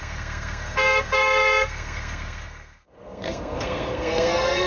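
Tractor engine running steadily, with a two-tone horn tooting twice about a second in, a short toot then a longer one. After a sudden break near three seconds, a different noisy rumble with faint wavering tones follows.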